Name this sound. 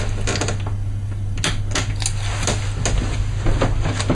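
clicks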